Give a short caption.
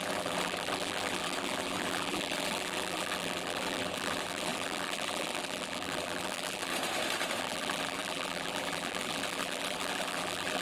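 Two drag-racing funny cars' supercharged V8 engines running steadily at idle, loud and continuous.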